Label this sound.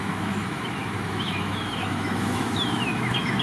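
bird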